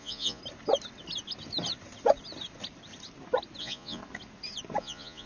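Chickens clucking softly: four short low clucks spaced about a second and a half apart, over a scatter of faint high chirps.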